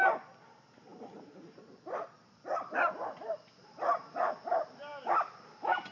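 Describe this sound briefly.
A dog barking repeatedly in runs of short, sharp barks.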